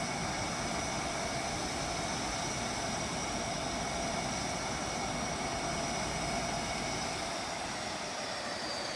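A KAI T-50B jet's single GE F404 turbofan runs steadily as the jet taxis, a loud high whine over a rushing roar. Near the end the whine drops slightly in pitch.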